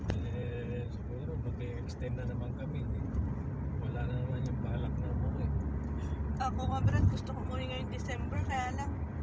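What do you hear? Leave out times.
Steady low rumble of a car's engine and tyres heard from inside the cabin while driving.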